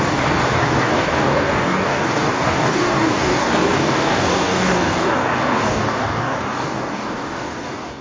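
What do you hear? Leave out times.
Busy city street traffic: a steady rumble and hiss of passing vehicles.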